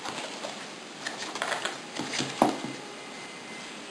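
A cardboard box being opened by hand: light rustling and scraping of the paperboard flaps and insert, with a sharp tap about two and a half seconds in.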